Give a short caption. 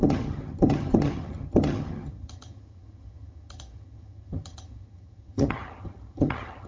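Cinematic tom drum hits from a Backbone drum-resynthesizer patch, played in quick runs with short pauses between, each hit a deep thump with a short decay. The tom layers are auditioned one by one with the Resynth section switched off.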